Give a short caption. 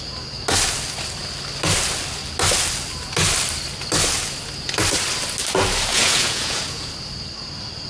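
Machete chopping into a thick lychee branch.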